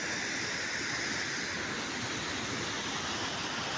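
Fast brown floodwater pouring over a washed-out road edge like a waterfall: a steady, loud rush of water.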